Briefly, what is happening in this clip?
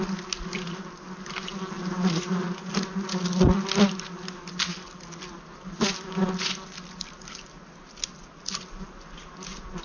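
A flying insect buzzing close by, on and off, over faint rustling and small clicks.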